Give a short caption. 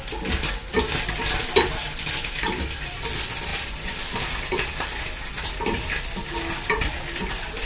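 Cooking oil frying in a pot: a steady sizzle with scattered small pops.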